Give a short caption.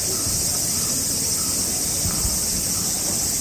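A steady, high-pitched insect chorus buzzing.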